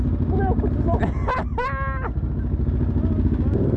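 KTM Duke 690 single-cylinder engine with an Akrapovic exhaust idling with an even, rapid pulsing; near the end it gets louder as the bike moves off.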